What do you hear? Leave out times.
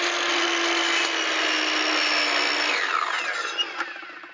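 Electric mitre saw starting up with a rising whine, running steadily as it cuts through a wooden framing beam.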